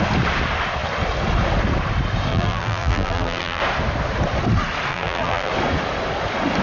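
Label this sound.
waves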